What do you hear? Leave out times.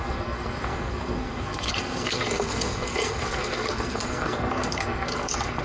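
Chicken broth poured from a glass canning jar in a thin stream into a pot of soup, trickling and splashing steadily into the liquid.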